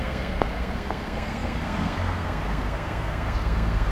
Berlin: Vermessungspunkt Friedelstraße / Maybachufer - Klangvermessung Kreuzkölln ::: 15.04.2011 ::: 11:51